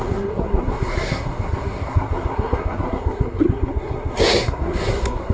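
Royal Enfield single-cylinder motorcycle engine idling with a steady, even low beat. A couple of short hissing noises come near the end.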